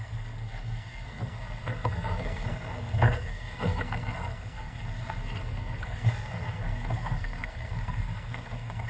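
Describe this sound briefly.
Small sailboat under sail: a steady low rumble of wind on the microphone and water rushing along the hull. A few sharp knocks from the boat are heard along the way.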